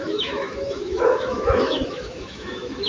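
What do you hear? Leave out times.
Birds in the background.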